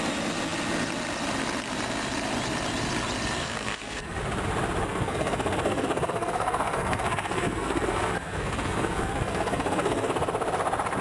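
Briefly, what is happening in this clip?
Helicopter running with a steady rapid rotor chop and turbine noise.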